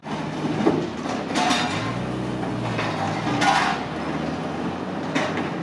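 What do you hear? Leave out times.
Modern low-floor electric tram running past on a street track.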